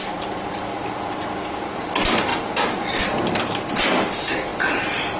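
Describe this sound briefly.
A thin PVC ceiling tile being handled and fitted into a suspended ceiling grid: irregular clicks, taps and light rattles of plastic against the grid rails.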